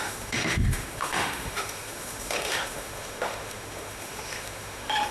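A utensil scraping and clinking against a frying pan and a ceramic plate as sautéed vegetables are lifted out of the pan onto the plate. There are a few short clatters: the loudest, with a thump, comes about half a second to a second in, and a brief ring comes near the end.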